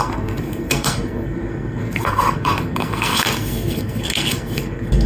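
Hands handling small plastic sunscreen containers and their packaging: irregular light clicks and crinkles. Near the end a steady low hum begins.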